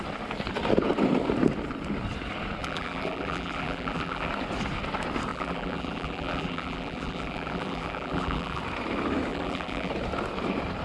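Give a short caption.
Mountain bike riding along a snowy forest trail: steady tyre and wind noise on the microphone.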